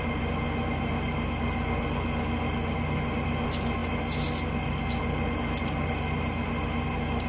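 Steady room hum, with a few faint light taps and rustles of paper being handled about three and a half seconds in and again near the end.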